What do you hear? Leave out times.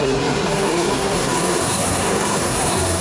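Peddinghaus BDL 1250/9A structural steel drilling machine at work, its twist drill boring holes in steel channel. A steady mechanical hum with a pulsing tone runs under it, and stretches of high-pitched hiss come and go.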